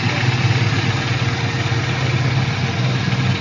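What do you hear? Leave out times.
Toyota 12-valve four-cylinder engine idling steadily.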